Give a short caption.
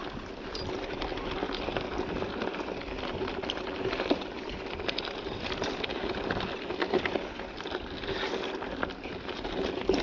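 Mountain bike riding over a rough dirt trail: a steady rushing noise of tyres on the ground, with frequent rattles and knocks from the bike throughout.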